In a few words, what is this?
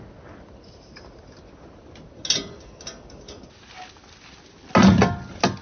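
frying pan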